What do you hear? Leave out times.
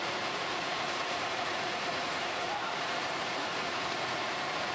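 Steady machine-shop machinery noise: an even mechanical rush with a constant mid-pitched whine, and a lower hum that comes and goes.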